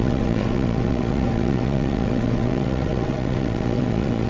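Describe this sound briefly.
A steady low hum made of several constant tones, with a faint even hiss over it.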